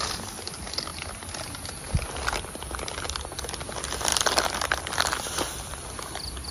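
Irregular rustling and crunching in grass and leaves around a foraging young macaque, with one sharp knock nearly two seconds in.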